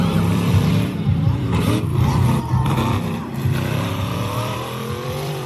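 Monster truck engine running loud, its pitch rising and falling as it revs while driving over a row of junk cars.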